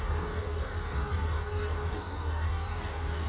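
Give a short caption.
Two BNSF diesel-electric locomotives moving past, their engines running in a steady low rumble with a constant whine above it.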